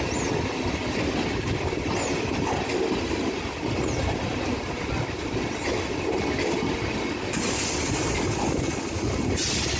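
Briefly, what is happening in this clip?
Electric multiple-unit local train rolling slowly into a station, its wheels rumbling and clacking over the rails as it slows.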